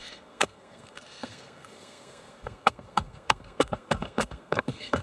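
Hand axe striking cedar in short chopping strokes while shaping a canoe paddle blade. There are two chops near the start, a pause, then a quick run of about a dozen lighter strokes, roughly four a second, through the second half.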